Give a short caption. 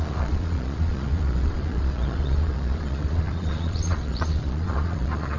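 Steady low outdoor rumble.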